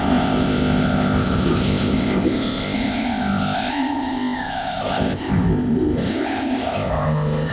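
Onboard sound of a 5-inch FPV racing quadcopter: ZMX Fusion 2206 2300KV brushless motors spinning 5x4x3 tri-blade props, a buzzing whine whose pitch rises and falls with throttle. A little past halfway there is a click and the pitch drops sharply, then climbs again.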